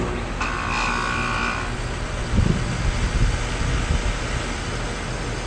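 Outdoor central air conditioner condenser unit starting up: a sharp click right at the start, a brief high whine, then a low hum and rumble that comes in about two and a half seconds in and keeps running.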